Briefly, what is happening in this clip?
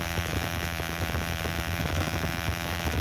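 Davies Charlton 1 cc compression-ignition (diesel) model aircraft engine running steadily with its propeller spinning.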